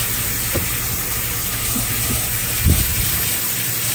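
Steady hissing background noise with a low hum under it, and a soft low thump about three seconds in.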